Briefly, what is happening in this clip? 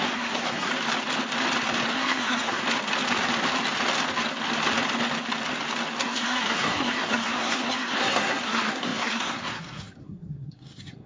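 Vintage Ice Monitor hand-crank ice cream freezer being cranked: the gear head whirring steadily as the can turns in the packed ice.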